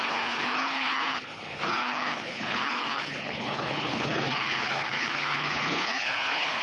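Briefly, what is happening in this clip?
Mud-bog vehicle's engine revving hard, its pitch swooping up and down again and again as the throttle is worked.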